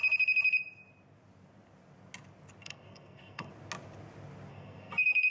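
Non-contact voltage tester pen beeping in quick pulses, about a dozen beeps a second, in two short bursts under a second long and about five seconds apart, as its tip is held at a live black wire: the tester signalling that this wire is hot, marking it as the line side. A few faint clicks between the bursts.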